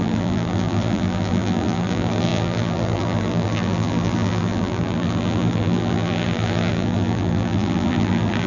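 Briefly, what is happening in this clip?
Engine-driven paddy thresher running steadily at an even pitch while threshed rice grain pours from its chute into a metal basin.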